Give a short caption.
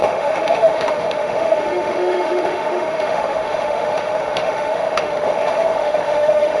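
Baseball bat striking the ball.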